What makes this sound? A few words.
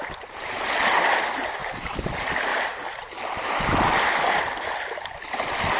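boat hull wash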